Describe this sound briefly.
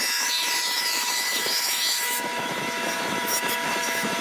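Old cast-iron jointer running, its cutterhead planing a weathered pallet board fed across it: a steady whine over a hiss of cutting.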